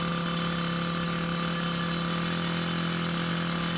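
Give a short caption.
A power tool's motor speeds up and runs at a steady high pitch.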